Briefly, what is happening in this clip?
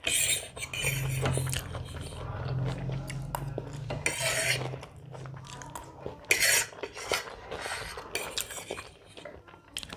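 Cutlery clinking and scraping against a plate while eating homemade egg hakka noodles, in many scattered short clicks and scrapes.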